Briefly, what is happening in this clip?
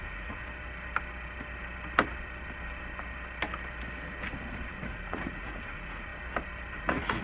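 Scattered light clicks and knocks of plastic dashboard trim and a screwdriver as a CB radio and its bezel are dry-fitted and screwed back into a Jeep Cherokee XJ dash, over a steady background hum.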